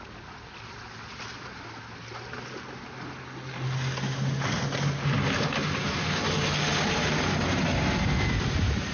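RIB's outboard motor running hard, with a steady low engine note that grows louder from about three and a half seconds in as the boat turns and passes close, mixed with the rush of spray from the hull, then dropping off sharply near the end.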